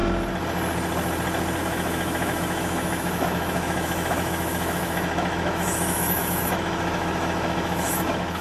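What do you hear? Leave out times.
Compact diesel tractor engine running steadily while its backhoe digs mud at a pond's edge.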